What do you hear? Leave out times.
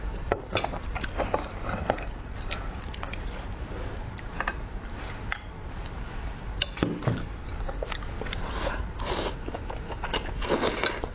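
Close-miked eating: chewing and mouth sounds over braised pork belly and rice, with several louder noisy sucking bursts as glass noodles are slurped in. Chopsticks and a spoon click and scrape against a glass bowl, over a steady low hum.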